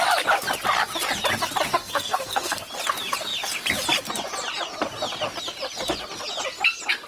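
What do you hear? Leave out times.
Roosters crammed in bamboo baskets clucking and crowing continuously.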